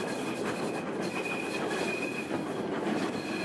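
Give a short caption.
Wheels of old passenger carriages running along a curving track, heard from an open carriage window: a steady rumble and clatter over the rails, with a high wheel squeal that comes and goes as the wheels grind through the curves.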